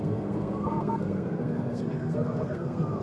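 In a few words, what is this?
police siren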